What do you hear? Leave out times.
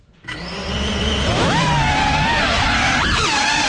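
FPV quadcopter's brushless motors and propellers whining, the pitch rising and falling with the throttle.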